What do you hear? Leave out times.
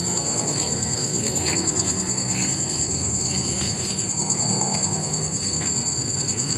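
Steady, high-pitched chorus of crickets and other night insects, unbroken throughout, with two separate high trilling voices.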